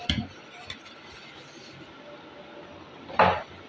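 Polystyrene foam packing insert being handled and lifted out of a cardboard box: a short knock about a quarter second in, a small click near one second, and a louder brief rub of foam and cardboard a little after three seconds in.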